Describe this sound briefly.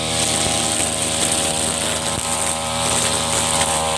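Backpack brush cutter with a nylon line head running at high speed while cutting short grass.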